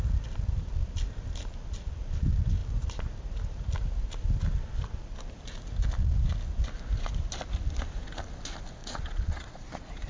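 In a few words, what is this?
wind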